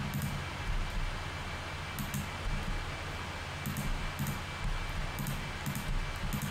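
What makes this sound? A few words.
computer mouse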